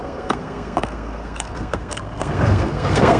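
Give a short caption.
Eating at a meal.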